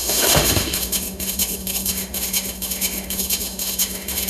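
A brief knock of handling about half a second in as a hand sets a paint-covered surface turning on a spinner, then faint, even ticking while it spins, over a steady low hum.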